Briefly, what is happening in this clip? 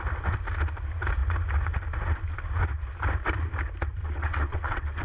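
Breaking white water splashing and sloshing over the nose of a surfboard and against a camera mounted on it, with a heavy, constant low rumble of water and wind buffeting the microphone.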